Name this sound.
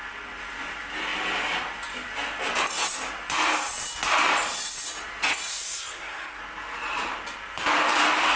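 metal scraping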